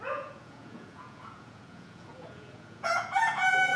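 A rooster crowing: one loud, long call with a clear pitch begins about three seconds in, after a brief sound near the start.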